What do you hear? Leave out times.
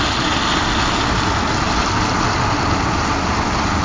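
A Volkswagen Taigo compact SUV driving at steady speed on asphalt: an even hiss of tyre and wind noise over a low rumble, with no revving.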